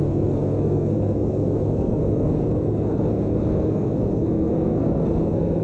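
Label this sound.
outboard motor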